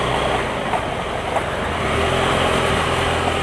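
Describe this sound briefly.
Motorcycle engine running at low speed with road noise, heard from on the bike.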